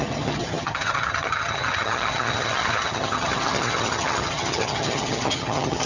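Big Thunder Mountain Railroad mine-train roller coaster running along its track: a steady rattling rumble of the wheels on the rails. A thin high whine comes in about half a second in and fades out past the middle.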